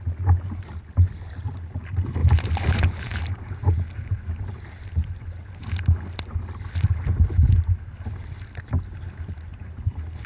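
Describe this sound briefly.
Wind rumbling on the microphone.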